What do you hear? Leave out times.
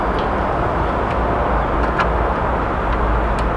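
Steady rumbling outdoor background noise with scattered sharp clicks.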